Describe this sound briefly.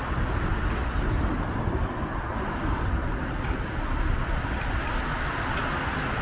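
Steady city street traffic heard from a moving bicycle, with a low rumble throughout.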